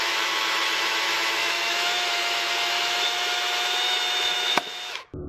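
Chainsaw running at full speed with a steady high whine. About four and a half seconds in there is a sharp click and the saw sound cuts off abruptly, giving way to a lower, muffled steady hum.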